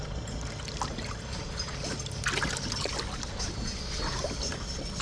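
Water splashing and sloshing in a plastic live-bait tank as a hand chases the bait fish, with many small splashes and drips over a steady low hum.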